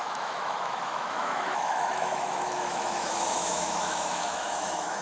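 Steady road traffic noise from vehicles passing on the roadway, with a hiss that swells about halfway through and drops away shortly before the end.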